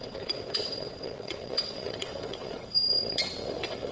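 Valor Fitness CA-27 leg stretch machine being cranked by its handwheel, running the gear along the freshly greased drive shaft: a soft mechanical run with regular clicks about twice a second, and a brief high squeak from the handle about three seconds in. The drive shaft runs clean, without clunking, a sign that it is properly lubricated.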